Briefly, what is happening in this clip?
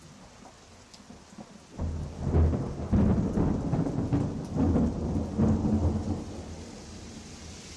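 Heavy rain falling steadily in a thunderstorm.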